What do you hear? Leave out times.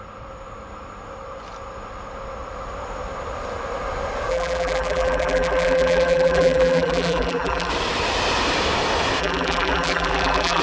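An electric train passing close at speed.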